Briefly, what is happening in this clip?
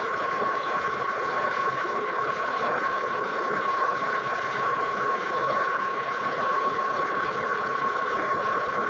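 Metal lathe turning the outside diameter of a disc glued to the chuck face, taking a light cut. It runs steadily, with one strong, steady high-pitched whine over the noise of the machine.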